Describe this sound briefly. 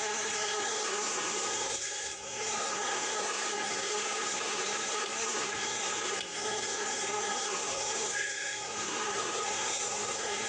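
Table saw with a stacked dado blade running steadily with a constant hum, cutting tenons on the ends of wooden slats pass after pass.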